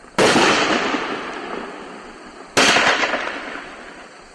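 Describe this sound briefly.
Yin Yang P5470 consumer fireworks cake firing its aerial shots.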